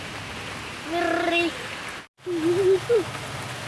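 Heavy rain falling steadily, a constant even hiss. A voice calls out briefly in the middle, and the sound cuts out for an instant about two seconds in.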